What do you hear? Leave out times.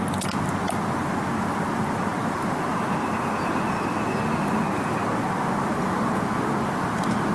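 Water and gravel swishing faintly and steadily in a plastic gold pan as it is shaken and washed down to the last of the dirt.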